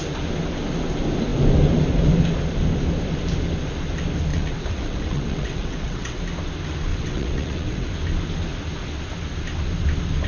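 Thunder rumbling low through steady rain, swelling to its loudest about two seconds in and then rolling on more quietly, with scattered raindrop ticks.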